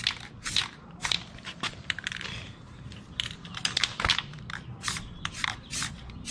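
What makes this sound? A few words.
spray paint can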